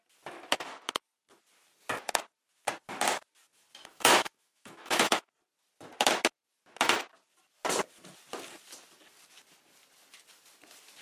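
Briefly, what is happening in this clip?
Claw hammer driving small nails through wooden battens into a plank panel.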